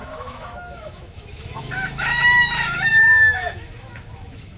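A rooster crows once, a loud call of about two seconds in two parts, starting near the middle, with soft hen clucking before it.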